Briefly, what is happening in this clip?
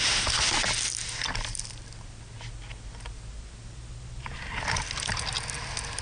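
A homemade Lego camera rig scraping and rustling against sand and roots, with scattered clicks and knocks as it is pushed along.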